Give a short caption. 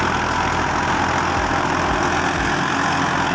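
Swaraj 963 FE 4×4 tractor's diesel engine running steadily under load as it pulls an 8-foot Landforce super seeder working the soil.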